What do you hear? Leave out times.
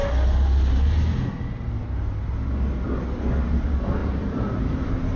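Street traffic.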